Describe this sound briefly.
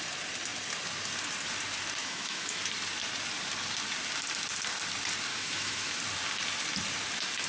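Sliced potatoes frying in oil in a nonstick pan, sizzling steadily, with a silicone spatula stirring and scraping through them and two sharp knocks of the utensil against the pan.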